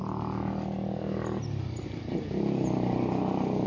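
An engine running with a steady hum that dips briefly about halfway through, then grows louder over the last two seconds.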